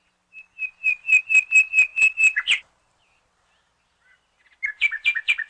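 A bird singing two phrases of quick, evenly repeated high chirps, the first about eight notes long, the second shorter, near the end.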